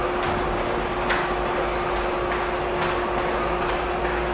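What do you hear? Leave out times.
Sneakers landing on a wooden floor during jumping jacks: a long rhythmic run of light ticks and taps, over a steady hum.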